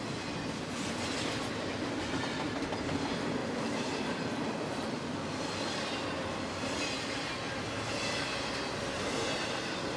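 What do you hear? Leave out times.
Double-stack container train's well cars rolling past at speed.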